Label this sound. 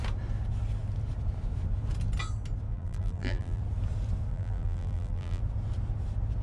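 wrench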